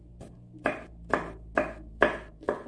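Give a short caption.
Kitchen knife chopping green herbs on a wooden cutting board: sharp knocks of the blade on the wood.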